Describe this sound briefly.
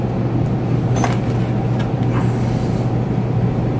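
Steady low background hum.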